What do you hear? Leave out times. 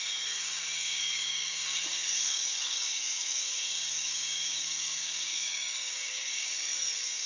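Toy remote-control helicopter's small electric motors and rotors running in flight: a steady high-pitched whine that drifts slowly up and down in pitch.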